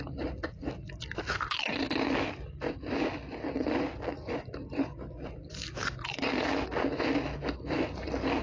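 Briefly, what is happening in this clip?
Crunching and chewing of crispy snacks (ridged potato chips, crispy tubes and rolled wafers).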